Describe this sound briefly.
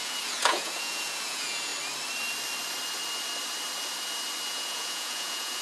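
DeWalt cordless drill with a spade bit boring a hole through vinyl siding into the wall.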